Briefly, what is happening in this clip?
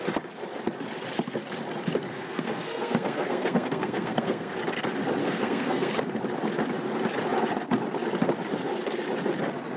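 An alpine slide sled running fast down its concrete track: a steady rolling noise of the sled on the track mixed with wind on the microphone.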